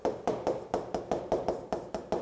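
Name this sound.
writing on touchscreen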